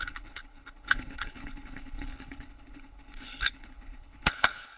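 Several shots from an AR-style rifle fired at the targets, with the last two a quick pair near the end and the loudest. Steady background noise runs underneath.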